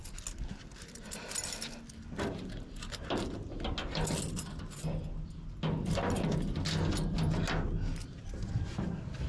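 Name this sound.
metal gate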